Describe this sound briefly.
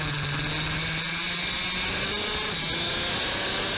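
Rotax Max DD2 kart's 125cc two-stroke engine at full racing pace, its pitch climbing on the straights and dropping as it lifts for corners, several times over. A constant high whine runs above it.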